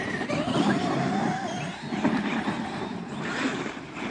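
Traxxas X-Maxx 8S radio-controlled monster trucks driving over snow and dirt: the electric motors whine, with a wavering pitch as the throttle changes, over steady tyre and ground noise.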